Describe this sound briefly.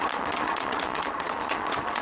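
Hooves of two harness racing horses clattering rapidly on tarmac as they pull sulkies at speed, a fast, steady, continuous beat. Steady vehicle and road noise runs underneath.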